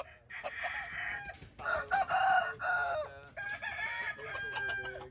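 Roosters crowing: three long crows one after another, after a quick run of clucks in the first half-second.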